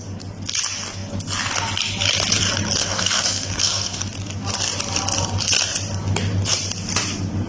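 Hands tearing and crumbling a piece of cheese apart, making irregular crackly rustles that start about half a second in.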